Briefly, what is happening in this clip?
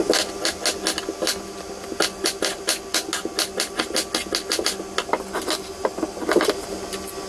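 Kitchen knife chopping tomatoes on a wooden cutting board.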